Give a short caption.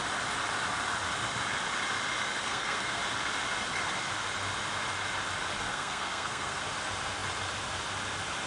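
OO gauge model trains running.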